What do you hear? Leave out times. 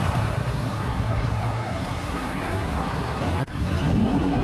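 Road traffic passing close by, cars and a motorbike, with a steady engine and tyre noise.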